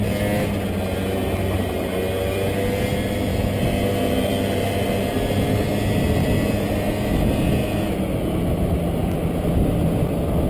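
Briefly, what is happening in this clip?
Vespa scooter's single-cylinder engine under way.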